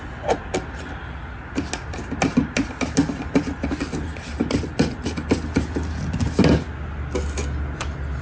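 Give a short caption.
Plastic screw caps being put back on HP ink bottles: a run of small plastic clicks and taps.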